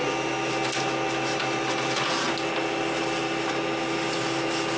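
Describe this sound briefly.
Creality Ender 6 3D printer humming steadily with several held tones while in its bed-levelling routine. A few light clicks and rubbing come from the bed-levelling knob being turned by hand.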